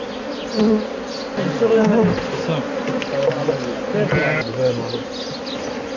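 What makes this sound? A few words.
honeybees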